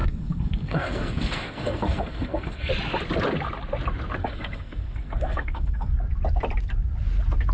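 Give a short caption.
Spinning reel being wound in against a hooked fish.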